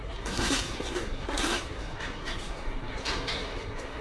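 A fluted metal tray being handled and turned over, giving a few light metallic clinks and knocks.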